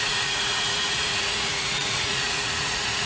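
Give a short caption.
Brushless cordless drill running continuously with a steady whine, spinning a wheel cylinder hone inside an oiled pintle hitch sleeve to scour rust out of the bore.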